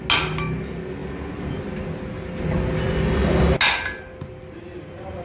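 Hammer striking steel on a truck tie rod end held in a stand: two sharp metal blows about three and a half seconds apart, the second ringing briefly.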